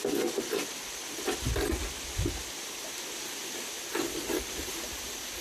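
Scattered short knocks and rustles of bamboo poles and dry roof material being handled and pulled, with a couple of dull thuds in the first half.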